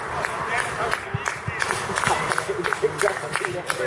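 A few people clapping hands, scattered claps out of step, about three or four a second, over faint voices.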